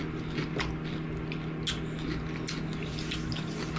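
People chewing bites of dill pickle, with scattered short clicks from the chewing, over the steady hum of a microwave oven running.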